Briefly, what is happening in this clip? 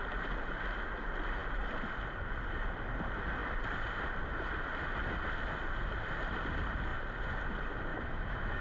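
Loud, steady rush of whitewater tumbling through a steep creek's rapids.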